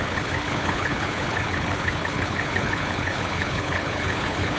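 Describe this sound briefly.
Truck engine idling steadily, a continuous low chugging with no change in speed.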